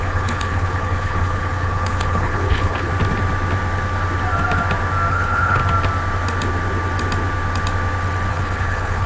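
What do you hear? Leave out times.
Scattered computer mouse and keyboard clicks, a dozen or so spread irregularly, over a steady low hum and hiss.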